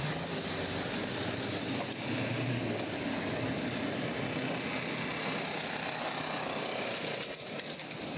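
Road traffic on a busy street: a steady wash of engine and tyre noise from passing vehicles, easing off near the end.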